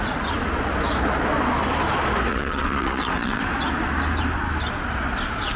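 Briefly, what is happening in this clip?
Street ambience: a steady low traffic rumble, with a small bird chirping over and over.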